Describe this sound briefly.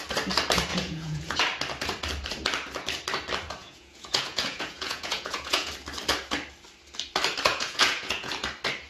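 A deck of oracle cards shuffled by hand in several bouts, a rapid clicking patter of card edges with short pauses between bouts, as the reader shuffles waiting for a card to jump out.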